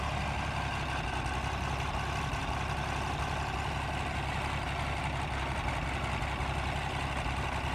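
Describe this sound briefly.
Large diesel engine of a horizontal wood grinder running steadily, with a steady low drone.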